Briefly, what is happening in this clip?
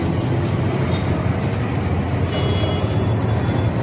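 Busy city road traffic: a steady mix of bus, car and motorbike engines and tyre noise.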